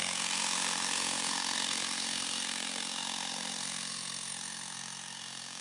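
Corded electric rotary hammer running steadily, its bit hammering down into frozen ground, slowly getting quieter and stopping near the end.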